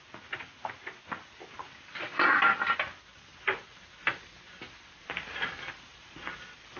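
Kitchen pots and lids clinking and knocking on a stove, with a louder metallic clatter about two seconds in.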